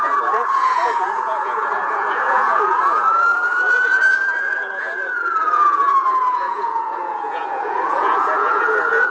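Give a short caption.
An emergency vehicle's siren wailing.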